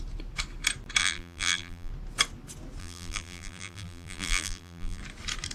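Brass wing nuts being turned loose by hand on the threaded studs of a Delrin clamshell motor-pressing tool: faint, irregular small metallic clicks and scrapes.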